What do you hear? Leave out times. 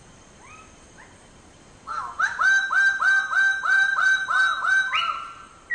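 Bird-of-paradise calling: a few faint short calls.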